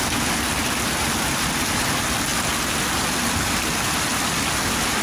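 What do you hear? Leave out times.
Heavy storm rain pouring down steadily, a continuous even hiss of rain on the ground and foliage.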